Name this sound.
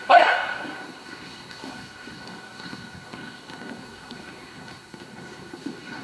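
sword clash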